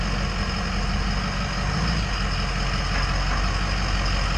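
Ford 6.0L Power Stroke V8 turbo-diesel in a Super Duty pickup, idling steadily.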